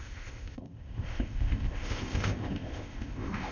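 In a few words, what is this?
goat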